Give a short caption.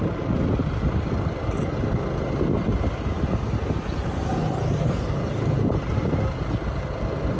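Wind buffeting the microphone over a steady low rumble of vehicle and road noise while travelling along a street.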